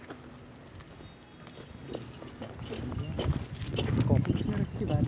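Indistinct voices in a low-quality recording of a heated argument. They are faint over a low hum at first, then grow louder from about halfway in.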